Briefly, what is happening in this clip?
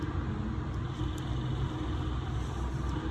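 Steady low mechanical rumble with a faint hum, and a few faint, sharp little clicks over it.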